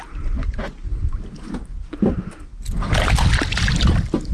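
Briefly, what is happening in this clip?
Water splashing and sloshing around a small boat in several short bursts.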